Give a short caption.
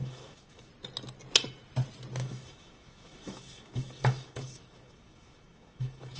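Crocheted cord-yarn handbag being handled and turned over on a table: soft thumps and rustling of the bag, with a few sharp clicks from its metal clasp and handle rings.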